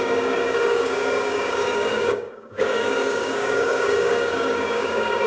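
Servo motor driving an Apex Dynamics planetary gearbox and pinion along a steel rack, moving the Z-axis carriage along the CNC gantry: a steady whine of several pitches, running smooth. It runs in two stretches with a brief stop a little before halfway.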